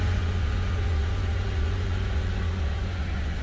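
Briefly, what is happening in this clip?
Hangcha CPYD18-XH1F forklift's engine running steadily just after starting, loud from the driver's seat.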